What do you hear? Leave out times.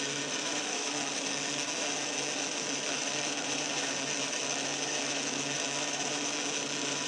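Metal lathe running under power, screw-cutting a 19 TPI thread with a carbide threading insert: a steady whine of several tones from the motor and gears.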